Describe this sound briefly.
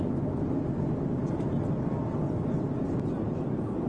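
Steady jet airliner cabin noise in flight: an even engine and air hum with indistinct chatter of people in the cabin.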